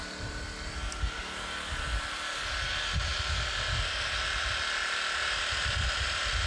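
Firman W2000i inverter generator running steadily at its higher normal-mode speed with eco mode switched off, an even engine hum over irregular low rumbling.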